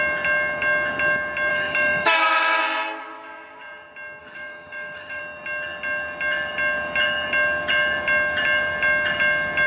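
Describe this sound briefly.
Grade-crossing warning bell ringing steadily in quick, even strokes as a train led by Alaska Railroad EMD GP40-2 diesel locomotives passes the crossing.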